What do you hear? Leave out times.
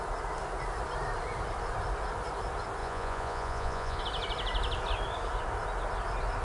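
Small birds chirping and trilling over a steady outdoor background noise.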